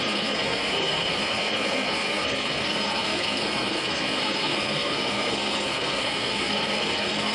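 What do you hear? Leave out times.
Southern Railway rebuilt Battle of Britain class steam locomotive 34059 standing with steam escaping in a steady, loud hiss, without any exhaust beat.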